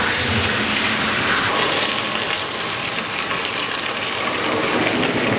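Molten lead pouring from a tilted melting pot into a steel keel mold, casting lead ballast: a steady hiss with no let-up.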